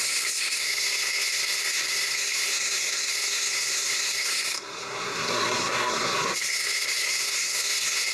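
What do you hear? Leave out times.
3D-printed plastic bevel gears meshing at high speed, the large gear at 1400 RPM driving the small one at about 4200 RPM: a loud, high hissing whir over a steady high whine. The meshing noise cuts out briefly several times and builds back up each time.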